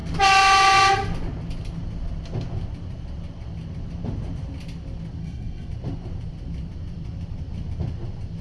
A ride in the driver's cabin of a Belgian AM62 electric railcar going from Mons to Nimy. Binaural recording with Zoom H2 and OKM earmics.
Mons, Belgium